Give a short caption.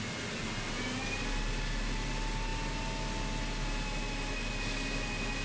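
Heard from inside the cabin, a hydrogen/CNG-fuelled Cummins C Gas Plus engine and its drivetrain running a New Flyer C40LF bus along.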